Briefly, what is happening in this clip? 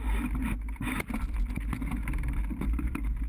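Wind buffeting the microphone of a camera mounted on a hang glider, a low rumble, with irregular knocks and rattles as the glider and its launch dolly are handled.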